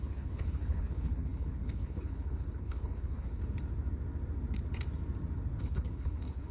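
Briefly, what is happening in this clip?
Vehicle engine running with a steady low rumble, heard from inside the cab, with faint scattered clicks over it.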